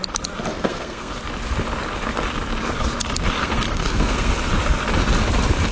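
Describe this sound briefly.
Wind buffeting the action camera's microphone, mixed with the rumble of a mountain bike's tyres rolling fast down a dirt trail.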